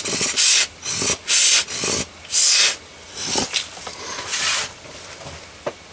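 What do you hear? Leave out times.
Hand-squeezed rubber air-blower bulb puffing air onto a camera lens element to blow dust off the glass.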